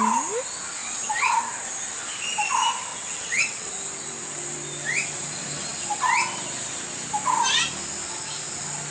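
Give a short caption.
Parakeets calling.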